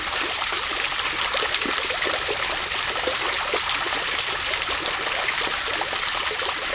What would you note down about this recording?
Reinhardswald, Rundweg Nr 6 von Schneiders Baum Wasserbecken